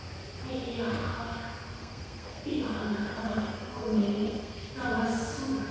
Venedig, Italien - Venice Biennale - Israelian Pavillion
At the Venice Biennale 2022 inside the Israelian Pavillion - the sound of the sound installation "The Queendome" by Ilit Azoulay. The artist casts off the restrictions of national and male representations and opens pathways into an interconnected Middle East. The Queendom, reigned by art, seems to have risen out of a total system crash. It is a rhizomatic realm, where stories coalesce.
international ambiences
soundscapes and art enviroments
Veneto, Italia, July 2022